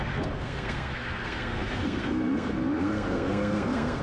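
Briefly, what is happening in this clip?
Engine of a 2022 Husqvarna TE250i, a fuel-injected single-cylinder two-stroke dirt bike, revving up and down as the bike is ridden along a trail.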